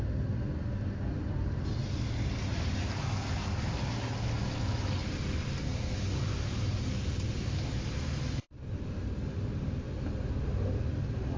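Chicken and fried onions sizzling in hot oil in a kadai, a steady hiss over a low rumble. The hiss grows louder about one and a half seconds in, breaks off suddenly for an instant about two-thirds of the way through, then goes on a little softer.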